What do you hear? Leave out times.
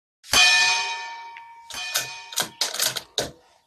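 A .22 LR precision rifle shot.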